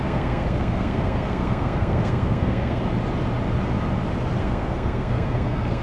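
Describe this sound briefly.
Steady low rumble and hum of a berthed cruise ship's machinery, unchanging in level.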